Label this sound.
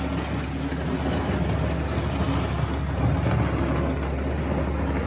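skid steer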